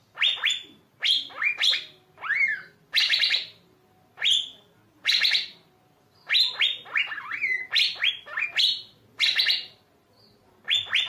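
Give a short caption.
Asian fairy-bluebird calling.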